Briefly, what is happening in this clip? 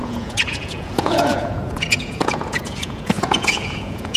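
A long tennis rally on a hard court.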